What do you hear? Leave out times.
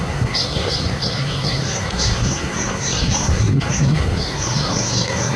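Small birds chirping in quick repeated bursts over a low steady hum.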